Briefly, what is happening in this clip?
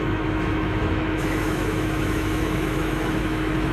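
A steady machine hum, like a fan running, with one constant low drone held through.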